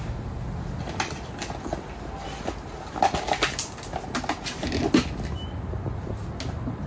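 Light clicks and knocks of things being handled, with two sharper knocks about two and a half and four and a half seconds in, the second with a short ring.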